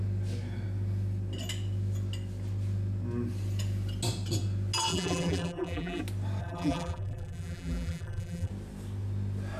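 Kitchenware clinking and clattering (cups, dishes and cutlery handled on a counter), with a few scattered clinks and a busier burst of clatter about four and a half seconds in, over a steady low hum.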